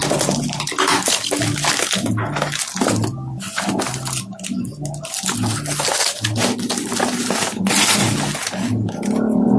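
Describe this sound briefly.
Clear plastic wrap crinkling and tearing as it is pulled off a cardboard box by hand, with cardboard rubbing and creasing: irregular crackles throughout.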